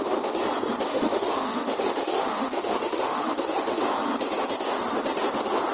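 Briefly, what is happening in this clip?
Electric-hauled Indian Railways express train passing at speed alongside a station platform: a steady rush of wheels on rail, with a rapid, irregular run of sharp clacks as the bogies cross rail joints.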